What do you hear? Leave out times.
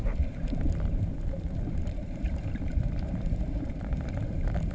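Muffled water noise heard underwater through a GoPro housing while snorkelling over a reef.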